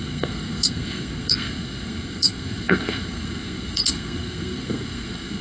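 Computer mouse clicking several times, a sharp, short click every half second to second, with a quick double click about three and a half seconds in, against near silence.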